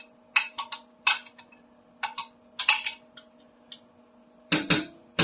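Metal spoon scraping and clinking against the inside of a glass measuring cup, a dozen or so short strokes in irregular clusters, as thick barbecue sauce is scraped out of the cup.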